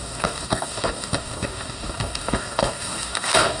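Small distress ink pad being dabbed against a clear acrylic stamp: a run of light, irregular taps, two or three a second, with a louder knock near the end.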